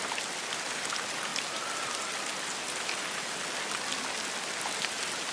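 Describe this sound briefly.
Steady rain falling on forest leaves: an even hiss with many separate drops ticking through it.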